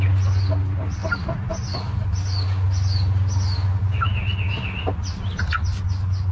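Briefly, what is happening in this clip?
Backyard hens and half-grown chicks clucking softly while they feed, with wild birds chirping and trilling in the background over a steady low hum.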